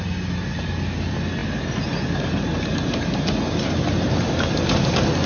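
Scale freight cars rolling along the track toward the listener: a low rumble of wheels on rail that grows steadily louder, with sharp clicks from the wheels over rail joints in the second half. A steady low hum runs underneath.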